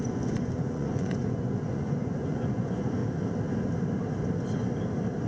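Cockpit noise of an Antonov An-225 Mriya's six turbofan engines and airflow as the nose lifts off the runway: a loud, steady rumble.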